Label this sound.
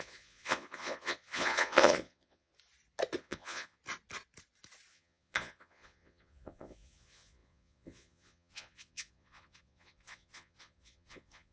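drill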